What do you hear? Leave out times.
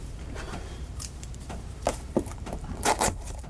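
Cellophane shrink wrap on a small cardboard blind box crinkling as the box is handled and set down on a wooden table.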